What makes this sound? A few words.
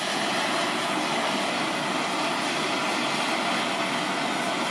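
blowtorch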